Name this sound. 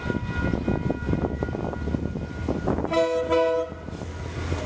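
freight train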